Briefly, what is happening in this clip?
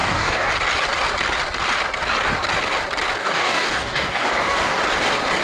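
Wind buffeting the microphone.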